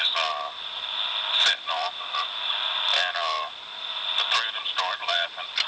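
Speech from a taped conversation played back, hard to make out, over a steady hiss and a thin high-pitched whine.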